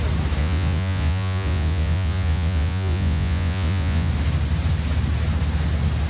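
Steady low rumble of a river cruise boat's engine under way, mixed with the rushing hiss of its churning wake.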